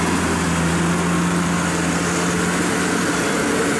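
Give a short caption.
Zoomlion EH100E rice combine harvester running steadily while cutting and threshing rice, its engine and threshing machinery making a continuous drone with a low, even hum.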